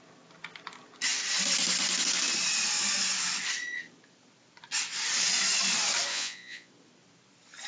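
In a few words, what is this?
toy electric motor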